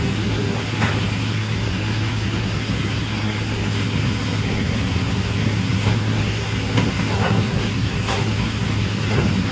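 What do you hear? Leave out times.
Caterpillar 345B LME excavator's diesel engine running with a steady low drone while it carries a large stone block in its bucket.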